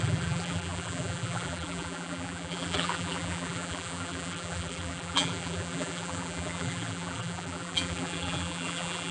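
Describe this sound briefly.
Maida namkeen pieces deep-frying in hot oil in a steel kadhai: a steady sizzle, with a few sharp clicks scattered through it.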